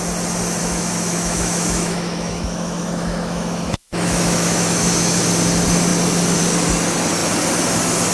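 Diesel engine of a Caterpillar crawler bulldozer running steadily, a constant low hum under a steady hiss. The sound breaks off for a moment about four seconds in, then carries on the same.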